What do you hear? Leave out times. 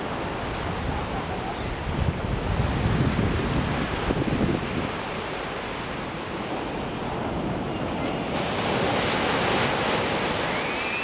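Pacific surf breaking and washing up a sand beach, with wind buffeting the microphone.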